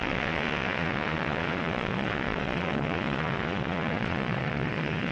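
Steady rushing roar of an atomic bomb blast, unbroken and even in level.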